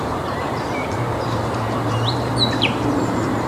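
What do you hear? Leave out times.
Common nightingale singing in short, scattered phrases.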